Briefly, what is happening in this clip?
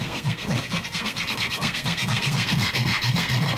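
A dog panting rapidly and steadily.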